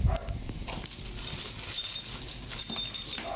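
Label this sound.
dog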